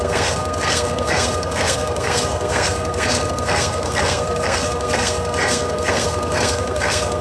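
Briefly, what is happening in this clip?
Electrolux LAC09 top-loading washing machine running mid-cycle with its newly replaced mechanism.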